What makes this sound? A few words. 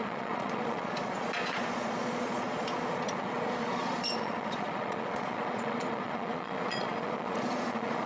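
power wrench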